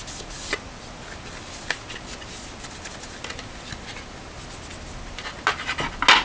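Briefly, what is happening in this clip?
A wipe being rubbed over the plastic case of a Casio fx-7400G Plus graphing calculator: faint scratchy rubbing with a few small clicks.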